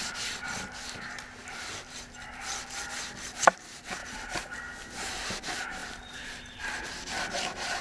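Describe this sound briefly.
A cleaver cutting through raw chicken on a wooden cutting board, the blade rubbing and scraping over the meat and the wood. Several sharp knocks come as the blade strikes the board.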